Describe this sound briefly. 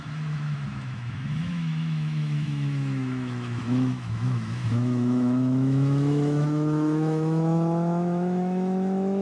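A Honda Civic hatchback race car's engine is driven hard through a cone slalom.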